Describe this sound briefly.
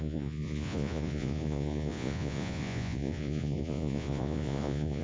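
Steady wind buffeting the phone's microphone as a loud low rumble, over small waves washing onto a sandy beach.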